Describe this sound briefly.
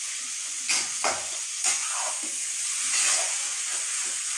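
A spatula scraping and knocking against a stainless steel kadai as chicken pieces are stirred into masala, over the steady sizzle of frying. The strokes come in quick irregular runs.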